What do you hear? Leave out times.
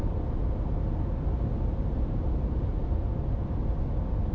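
Cabin sound of a 2022 Ram 1500 EcoDiesel pickup cruising steadily at about 64 mph: an even, low road-and-tyre rumble with a faint steady hum from the 3.0-litre V6 turbodiesel and drivetrain.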